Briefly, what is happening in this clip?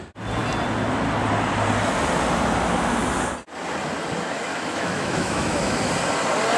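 City street traffic noise.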